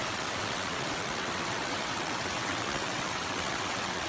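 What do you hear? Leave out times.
River water rushing steadily over a rocky bed and a small stepped weir.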